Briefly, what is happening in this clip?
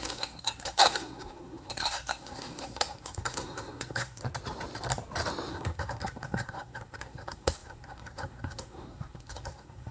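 A sharp blade scraping the green solder mask off a dishwasher control board's copper trace: a quick, irregular run of small scratchy clicks and strokes. The mask is being cleared to bare the copper for a jumper wire where the relay pad has burned away.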